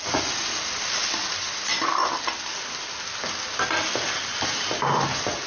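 Onion-tomato masala sizzling in a metal kadai as minced soya chunks are tipped in and stirred with a metal spatula, which scrapes and knocks against the pan several times over a steady frying hiss.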